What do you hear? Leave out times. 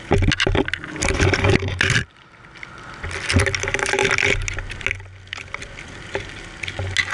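Muffled underwater sound picked up by a GoPro in its waterproof housing on a fishing line: scattered clicks and knocks from the rig.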